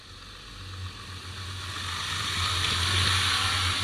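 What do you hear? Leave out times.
Caterpillar 992C wheel loader's diesel engine running hard as the machine lifts its bucket to load a truck trailer.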